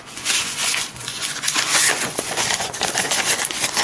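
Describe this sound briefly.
Sheets of paper being handled and slid about on a workbench.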